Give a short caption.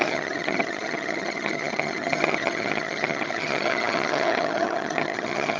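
Electric motor of an RC rock-crawler truck whining steadily under throttle while its mud tires churn through swamp water.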